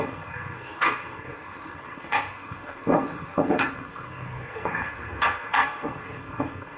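Metal spatula clinking against a frying pan and plate: about ten sharp, irregular clinks. Under them is a faint steady hiss of pitha frying in oil.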